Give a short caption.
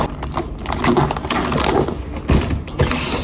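Shiny gift-wrapping paper crinkling and rustling as it is folded around a boxed present, with several sharp clicks and taps.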